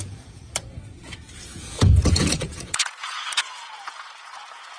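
Oil filter pliers clicking and clanking against a spin-on oil filter as it is worked loose. There is a loud clank with a short clatter about two seconds in, then a few lighter clicks.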